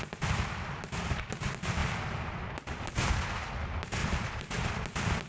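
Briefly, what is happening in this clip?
Daytime fireworks display: dense, rapid volleys of sharp aerial bangs over a deep rumble.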